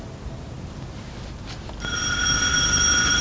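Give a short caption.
Electric door buzzer held down.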